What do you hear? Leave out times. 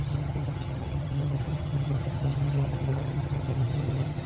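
Dense traffic on a multi-lane city highway: a steady rush of tyres and engines.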